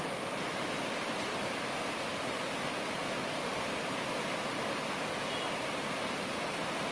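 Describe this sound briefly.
Steady rush of a rocky mountain stream's water pouring over small cascades and falls.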